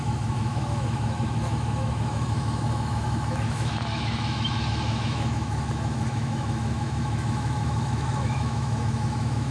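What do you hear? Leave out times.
Pickup truck engines idling with a steady low hum.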